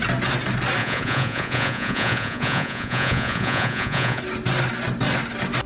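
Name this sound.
box grater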